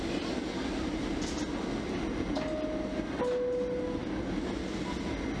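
New York City subway car standing in the station with a steady low rumble, and a two-note falling door chime about two and a half seconds in as the doors close.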